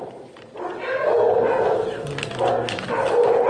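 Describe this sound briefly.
Many shelter dogs barking at once in a kennel block, a dense, continuous din, with a few drawn-out higher calls rising above it.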